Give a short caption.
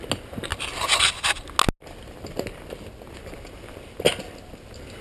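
Crunching and scraping of a mountain unicycle's tire over loose rocks on a trail, with scattered clicks and knocks.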